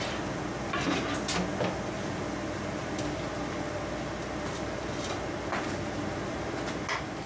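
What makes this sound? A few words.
dishes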